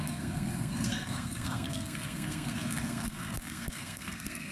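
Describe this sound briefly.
Audience chatter filling a large hall.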